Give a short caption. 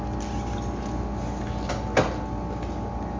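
Steady machine hum of a running display refrigerator.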